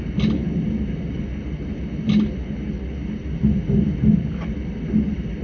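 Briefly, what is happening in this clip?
Distant fireworks going off.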